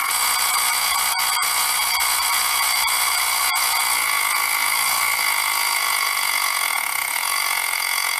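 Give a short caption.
Small brass model steam engine running fast on steam from a vertical boiler: a steady high-pitched hum with hiss.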